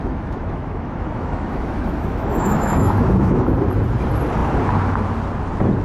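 Distant city traffic noise, a steady wash of urban ambience that swells gradually and then eases, with a few faint knocks near the end.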